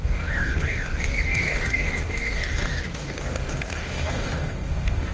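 Spinning reel cranked to bring in a small hooked largemouth bass, its gears giving a wavering whirr for the first few seconds, followed by a few light clicks. A steady low rumble of wind on the microphone runs underneath.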